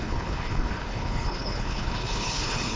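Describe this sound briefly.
City street traffic.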